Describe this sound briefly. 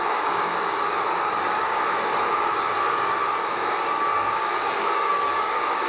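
Steady electric motor whine from radio-controlled model machinery, holding one even pitch throughout.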